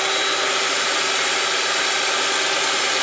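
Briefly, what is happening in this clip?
Electric hand mixer beating eggs in a glass bowl. After a few light clicks.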